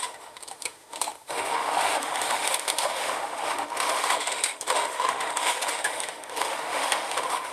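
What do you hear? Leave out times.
Plastic lip gloss tubes and caps clattering and clicking against each other and the tub as a gloved hand swishes them through soapy water, with water sloshing.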